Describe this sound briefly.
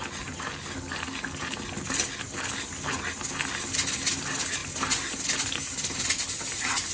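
Thick spinach gravy sizzling and bubbling in a kadhai while a flat metal spatula stirs it, scraping and clicking against the pan.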